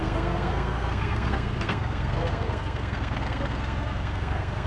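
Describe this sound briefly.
Tractor diesel engine idling steadily, a low even rumble.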